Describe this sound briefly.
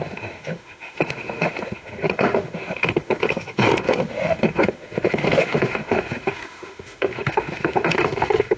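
Handling noise from a camera being moved and set in place: irregular knocks, clicks and rubbing with no steady rhythm.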